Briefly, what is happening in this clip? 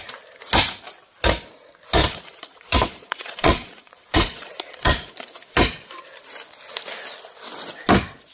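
Bamboo being chopped with a blade.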